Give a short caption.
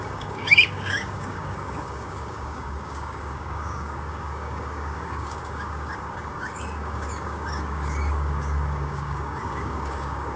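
Mini pig sow and her nine-day-old piglets as they nurse: low grunting and small squeaks.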